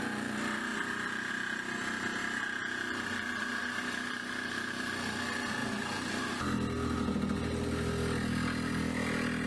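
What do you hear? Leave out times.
Worx jigsaw cutting a hole through solid fiberglass, running steadily.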